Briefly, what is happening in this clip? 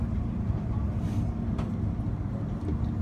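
MTR East Rail Line MLR electric train heard from inside the carriage, running along a station platform as it comes in to stop: a steady low rumble with a constant low hum.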